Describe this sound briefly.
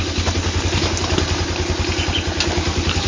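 Motorcycle engine running steadily at low speed, with a few sharp knocks and rattles late on as the bike goes over loose stones.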